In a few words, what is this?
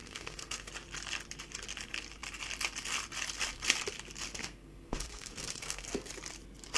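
plastic sleeve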